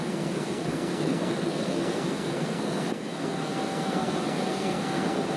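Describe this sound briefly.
Steady swishing through tall dry grass with wind on the microphone.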